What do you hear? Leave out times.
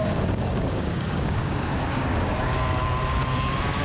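Onboard sound of a two-stroke racing kart engine at race pace. The pitch climbs along each straight and drops off into the corners, over and over.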